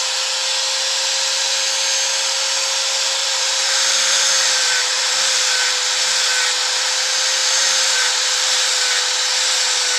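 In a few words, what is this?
angle grinder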